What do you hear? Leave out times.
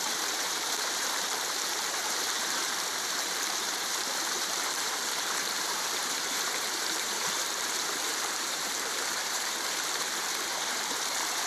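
Small river's current flowing steadily over a shallow stretch, a continuous rushing and rippling of water.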